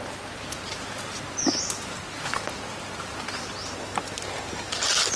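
Forest ambience: a few brief high bird chirps over scattered light clicks and taps of handling, with a louder rustling scrape a little before the end.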